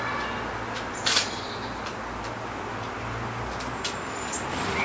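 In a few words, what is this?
bird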